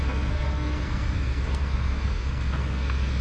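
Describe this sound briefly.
Kobelco SK210 excavator's diesel engine running steadily.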